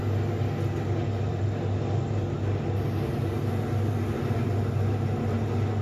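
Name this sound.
machine motor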